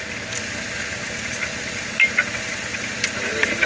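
Motorcycle engine idling steadily, with one sharp click about two seconds in, a smaller one just after, and a few light ticks near the end.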